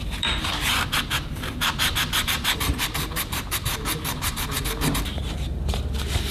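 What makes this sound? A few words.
sandpaper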